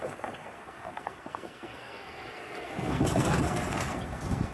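Cars and trucks driving over a railroad grade crossing, with wind on the microphone. An SUV clears the crossing at the start, and about three seconds in a pickup truck's tyres rumble and thump over the rails and crossing panels. The pickup is the loudest part.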